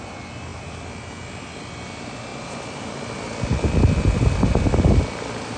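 1999 Rheem/Corsaire straight-cool central air conditioner condensing unit running steadily, with a faint steady high whine. From about three and a half seconds in, a loud, gusty low rumble from the fan's discharge air buffeting the microphone over the top grille, dropping away near five seconds.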